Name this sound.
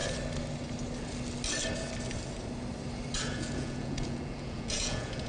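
tongs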